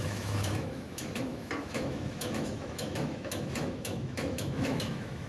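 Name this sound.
hammer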